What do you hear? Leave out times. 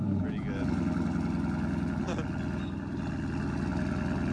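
Dodge Charger's 392 HEMI V8 cold start in a garage.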